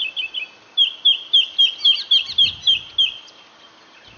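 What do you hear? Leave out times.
Brown treecreeper calling.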